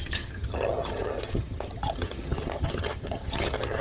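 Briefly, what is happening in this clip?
Close-miked eating sounds: a person biting and chewing Indian sweets, with many sharp wet mouth clicks and smacks at irregular intervals.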